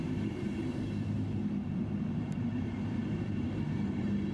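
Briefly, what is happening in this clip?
Two DB Class 218 diesel-hydraulic locomotives running in tandem past at low speed as an Intercity train pulls into the station.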